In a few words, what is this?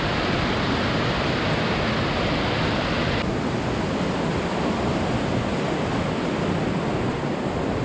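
creek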